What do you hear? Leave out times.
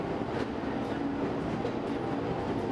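R46 subway train running along the platform, a steady rumble with wheels clacking over the rail joints.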